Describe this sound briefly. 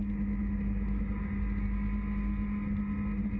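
Citroën Saxo race car's engine at racing speed, heard from inside the stripped cabin. The revs hold high and steady through a long middle stretch.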